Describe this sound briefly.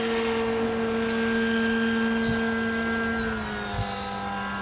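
Multiplex Mentor RC trainer's electric motor and propeller whining in flight.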